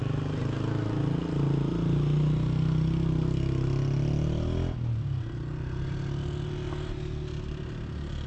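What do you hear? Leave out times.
A motor vehicle's engine running.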